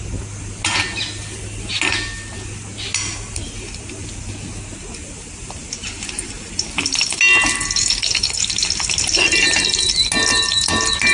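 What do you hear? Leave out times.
Pieces of asafoetida frying in a little oil in a metal kadai, stirred with a steel ladle. Separate clinks and scrapes of the ladle on the pan come first.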